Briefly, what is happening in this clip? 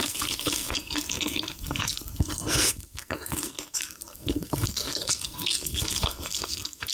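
Close-miked chewing of crispy sauce-coated fried chicken and creamy noodles: dense crunching of the fried coating mixed with wet, sticky mouth sounds.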